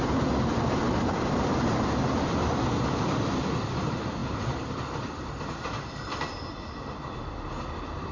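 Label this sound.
freight train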